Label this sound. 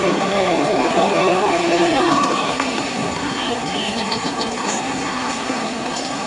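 reversing alarm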